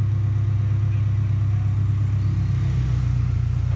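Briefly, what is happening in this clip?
A large engine running steadily with a low, even hum.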